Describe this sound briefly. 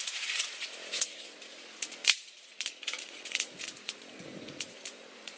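Small wood campfire crackling, with frequent sharp, irregular pops and snaps, while dry sticks are moved around in it.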